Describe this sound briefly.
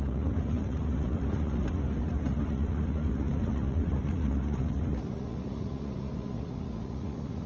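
A Tecnam P92 light aircraft's engine and propeller running loud through the cockpit during a roll along a dirt airstrip.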